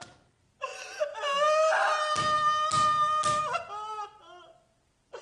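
A woman's exaggerated, acted crying: a short sob, then a long, high wail broken by three sharp thumps, trailing off in short whimpers.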